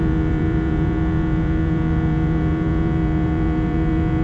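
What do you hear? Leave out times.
Jet airliner engines at climb power heard inside the passenger cabin: a loud steady drone with a low rumble and several steady humming tones over it.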